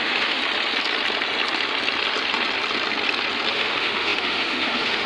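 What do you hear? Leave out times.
Heavy downpour falling steadily onto standing water and wet mud, an even hiss of drops splashing into the puddles.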